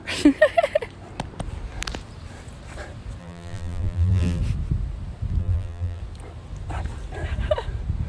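Saint Bernard barking in the first second, together with a woman's laughter; then a low rumble on the microphone. The dog starts to vocalize again near the end.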